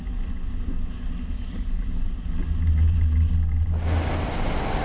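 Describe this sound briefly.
Low, steady rumble inside a chase vehicle driving in rain.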